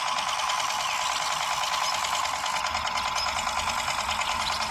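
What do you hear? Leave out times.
Toy tractor's small motor and gears buzzing steadily with a fast, even pulse as it pulls a tank trailer through mud.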